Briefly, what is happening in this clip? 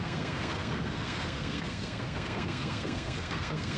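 Wind buffeting the microphone over water rushing and splashing along the hull of a small plywood sailing skiff (a Goat Island Skiff) moving fast in a strong breeze, with a few sharper splashes.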